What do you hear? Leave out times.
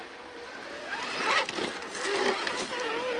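Electric motor and geartrain of a 1/10-scale Traxxas TRX-4 RC crawler whining in high gear as it climbs rocks.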